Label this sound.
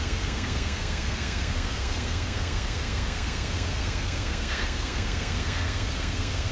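noise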